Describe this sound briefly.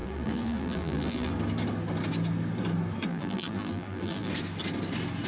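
Steady low hum of a car's engine idling.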